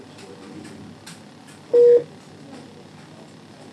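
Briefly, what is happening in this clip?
Philips IntelliVue MP30 patient monitor beeping.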